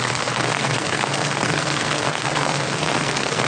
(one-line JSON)
{"title": "Wollombi NSW, Australia - Rain under the tent canopy", "date": "2014-11-16 07:30:00", "latitude": "-32.94", "longitude": "151.14", "altitude": "99", "timezone": "Australia/Sydney"}